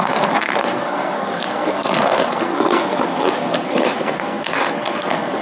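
A person biting and chewing crispy fried pork close to the microphone: irregular crunches and crackles as the crust breaks.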